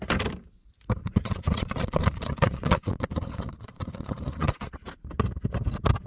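Hard plastic of a truck's dash-top storage bin being handled and worked at by hand: a dense, irregular run of clicks, knocks and scrapes that starts about a second in.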